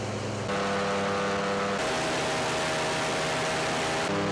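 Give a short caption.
Evinrude 300 V6 two-stroke outboard running hard under way, a steady engine note over water rush and spray.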